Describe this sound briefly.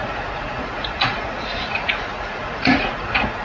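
A spoon scattered-clicking and scraping against a soup bowl during eating.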